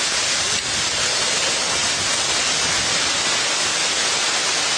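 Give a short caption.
Steady, even hiss.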